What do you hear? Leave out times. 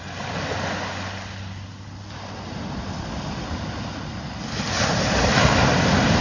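Ocean surf on a sandy beach: waves breaking and washing up the shore.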